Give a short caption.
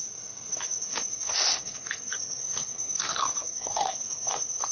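Close-miked eating by hand: chewing and crunching of food with scattered sharp clicks and smacks, over a steady, high, pulsing insect trill.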